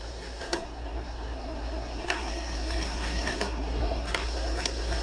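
Pulsed jewellery laser welder firing, each pulse a sharp snap, about ten at uneven intervals under a second apart, over a steady hum. Each pulse fuses 14-karat gold wire onto a worn prong tip to build it back up.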